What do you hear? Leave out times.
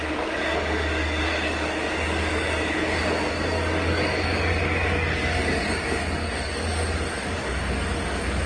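Long Island Rail Road train of C3 bilevel coaches with EMD DM30AC locomotives at both ends passing at speed without stopping. A loud, steady rumble of locomotive and wheels on rail throughout.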